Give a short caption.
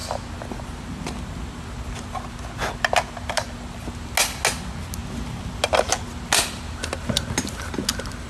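Metallic clicks and clacks of a 6.5 Creedmoor AR-style rifle being loaded and readied: a magazine seated and the action worked.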